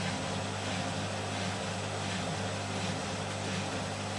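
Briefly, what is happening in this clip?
Several Hotpoint front-loading washing machines running together on a spin-only cycle, their drums turning at low speed with a steady motor hum.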